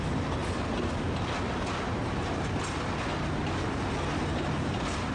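Narrow-gauge Alishan Forest Railway passenger carriages rolling past at low speed, their wheels clicking over the rail joints, over a steady low drone from the hauling diesel locomotive.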